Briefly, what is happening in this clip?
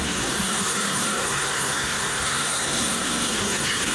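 Bell 206 LongRanger helicopter shutting down on the ground.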